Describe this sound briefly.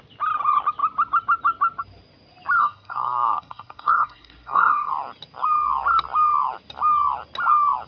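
Turtledove calling: a fast rattling trill.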